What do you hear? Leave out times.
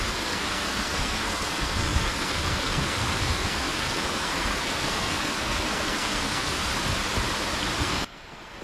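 Small waterfall pouring into a rock pool: a steady, even rushing hiss.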